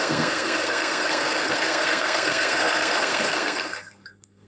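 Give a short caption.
Sewing machine running fast for free-motion embroidery, satin-stitching petal shapes in thread.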